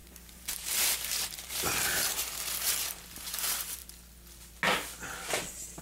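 Soft, intermittent rustling and crinkling of plastic and packing material being handled while rummaging in a parcel, with a short louder sound about four and a half seconds in.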